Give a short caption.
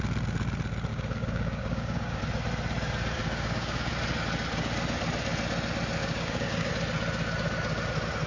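A couple of switch clicks.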